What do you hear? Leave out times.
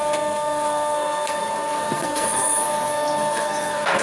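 Trash compactor pressing plastic waste: the motor runs with a steady hum while the plastic cracks and crackles under the press.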